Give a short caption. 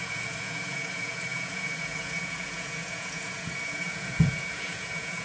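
Toilet tank refilling after a flush: the fill valve runs with a steady hiss and a thin, steady high tone as water pours into the tank.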